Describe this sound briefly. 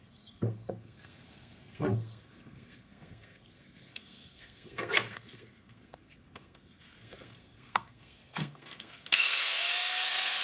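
A few scattered metal knocks.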